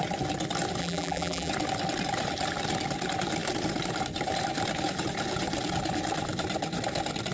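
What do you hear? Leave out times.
Whisk beating rapidly against a glass bowl, a fast, steady clatter, while hot milk is poured in slowly to temper the egg and sugar mixture for charlotte buttercream. A faint steady tone runs underneath.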